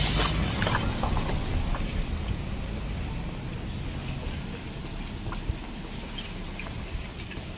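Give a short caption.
Street traffic.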